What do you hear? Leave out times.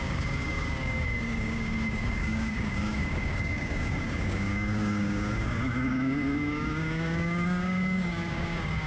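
Rotax Max Junior 125cc two-stroke kart engine heard onboard, its revs climbing on the straights and falling away into the corners, over and over. A steady high whine runs underneath.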